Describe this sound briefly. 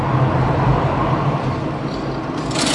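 Car driving through an underpass.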